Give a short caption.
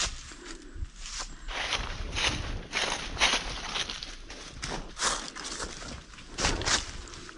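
Hikers' footsteps on a forest trail.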